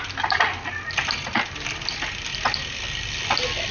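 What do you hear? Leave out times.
Shimano Ultegra 11-speed bicycle drivetrain running on a stand. The chain clicks and clunks repeatedly as the rear derailleur shifts it across the cassette, over the steady whirr of the spinning rear wheel.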